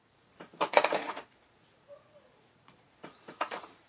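Close-up handling noises at a fly-tying vise: a burst of rustling and clicking about a second in, then a few scattered light clicks and taps.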